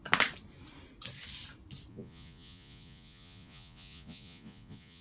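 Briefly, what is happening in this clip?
Ink blending brush scrubbing Distress ink onto the edges of paper, a steady dry rubbing, with a few sharp knocks now and then.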